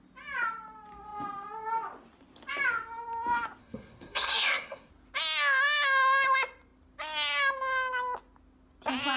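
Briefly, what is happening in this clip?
Cats meowing and yowling in distress while being given injections.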